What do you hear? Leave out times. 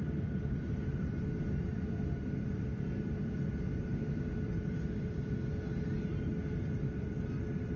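Cabin noise of a Boeing 737-900ER on its descent to land, heard from a window seat beside its CFM56-7B engine: a steady rumble of engine and airflow with two steady whining tones riding on it, one mid-pitched and one higher.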